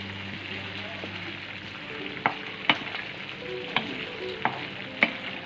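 Potato chunks frying in a thick spice paste (masala) in a frying pan, sizzling as a spatula stirs them, with the spatula clicking against the pan about five times in the second half. The masala is already fried until its oil has separated, and the potatoes are now being fried in it.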